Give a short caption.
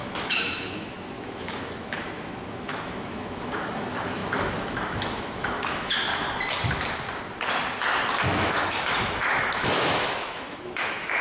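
Table tennis ball clicking off bats and the table in rallies, short sharp ticks coming and going through the whole stretch, with people's voices in the background.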